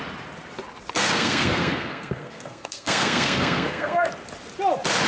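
Three rifle shots about two seconds apart, each followed by a long echo that dies away; this is steady cover fire. A short shout comes between the last two shots.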